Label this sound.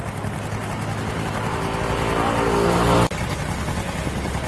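engine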